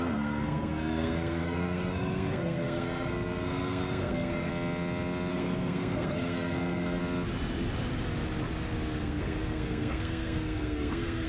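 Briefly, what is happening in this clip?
Aprilia RSV4 RF's V4 engine, heard from on the bike at track speed, with wind rushing over the fairing.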